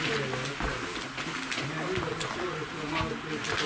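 Low murmured voices of several people talking quietly in a small room, with a few small knocks and shuffles of people moving about.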